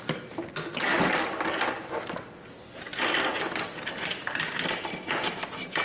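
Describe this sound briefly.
Chainsaw chain being worked off the guide bar and drive sprocket by hand.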